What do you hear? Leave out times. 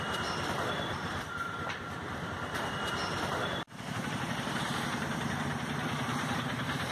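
Passenger train running on the rails: a steady rolling rumble with clattering wheels and coaches.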